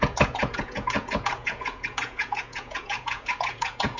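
Eggs, milk and cinnamon being whisked by hand in a small plastic bowl: quick, even clicks of the utensil against the bowl, about five or six a second.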